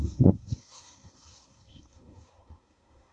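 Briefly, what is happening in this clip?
Plastic roasting sleeve rustling and crinkling as cut potatoes are pushed into it.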